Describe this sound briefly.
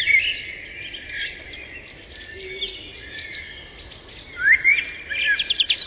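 Birds singing and chirping, several songs overlapping.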